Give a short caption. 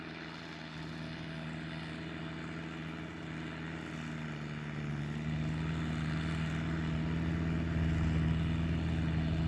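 Kubota M6040SU tractor's diesel engine running steadily under load as it works a flooded paddy.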